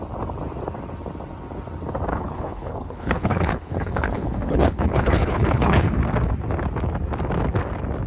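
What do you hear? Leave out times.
Wind rushing and buffeting on a phone's microphone carried on a moving scooter, over engine and road noise.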